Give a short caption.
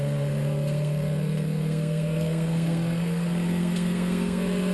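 Engine of a 1972 Porsche 914 IMSA widebody race car, a 2270cc flat-four, heard from inside the cabin while driven hard on track.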